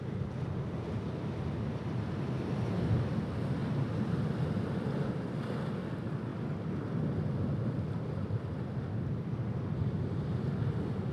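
Ocean surf: waves breaking and washing in, a steady low rush that swells to a peak about three and a half to five and a half seconds in.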